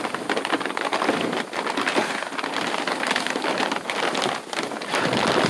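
Plastic sheeting crinkling and rustling as it is handled, a dense crackle of small clicks that swells louder near the end.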